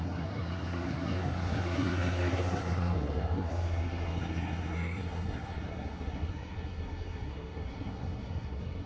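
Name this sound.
train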